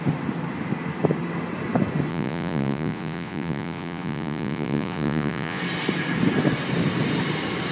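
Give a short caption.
Intermodal container train's wagons rolling past steadily, wheels clacking over the rail joints.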